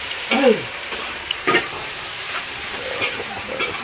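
Food frying in a wok with a steady sizzle, while a utensil stirs it and knocks against the pan a few times.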